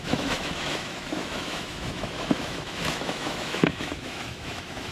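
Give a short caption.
Plastic garbage bags rustling and crinkling as gloved hands rummage through trash, with scattered knocks and clicks of the contents.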